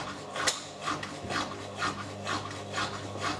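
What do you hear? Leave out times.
2001 Simpson Esprit 550 washer in its spin.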